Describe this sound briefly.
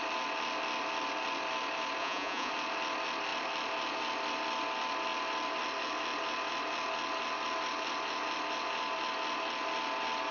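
8mm film projector running: a steady mechanical whir with a constant whine through it, unchanging throughout.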